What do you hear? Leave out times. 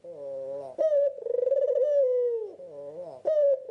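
An albino puter (collared dove) cooing continuously and vigorously.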